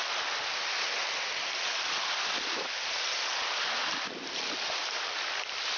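Small waves washing onto a sandy beach, a steady hiss of surf that swells about two seconds in and eases a little later, with wind on the microphone.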